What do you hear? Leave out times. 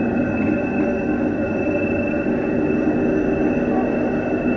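Electric Matterhorn Gotthard Bahn train running on its line, a steady whine of several held tones with a high-pitched tone above them.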